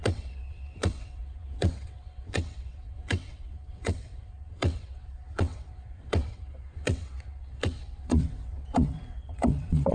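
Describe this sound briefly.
Large Bowie knife chopping into a fallen tree limb.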